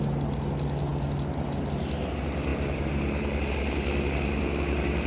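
Zip-line pulley rolling along a steel cable: a steady high whine that comes in about two seconds in, with light clicking. Under it runs the low steady drone of a helicopter.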